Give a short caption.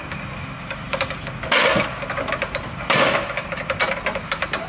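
Truck-mounted timber crane working logs: a few sharp wooden clunks as logs and the steel grapple knock against each other and the load, over the engine's steady running and some rattling.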